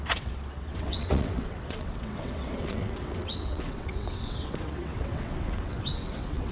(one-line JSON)
{"title": "проспект Ломоносова, Костянтинівка, Донецька область, Украина - Пение птиц", "date": "2019-03-25 07:41:00", "description": "Пение птиц, шум улицы, звук шин", "latitude": "48.52", "longitude": "37.68", "altitude": "117", "timezone": "Europe/Kiev"}